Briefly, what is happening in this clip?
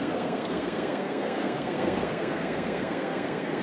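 Mountain stream running over rocks: a steady rush of flowing water.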